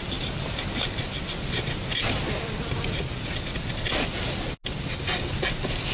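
A knife blade nicking and scraping at a green bamboo pole set with sharpened spikes. A few faint scrapes and light knocks, the clearest about two seconds in.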